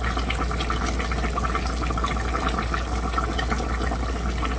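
Pork kimchi stew boiling in a pot on a gas stove: steady bubbling, many small pops over a soft hiss.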